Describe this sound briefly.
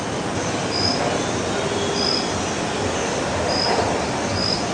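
Insect chirping.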